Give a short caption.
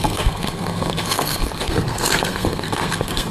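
Cardboard box being cut open with a small hand cutter and pulled apart.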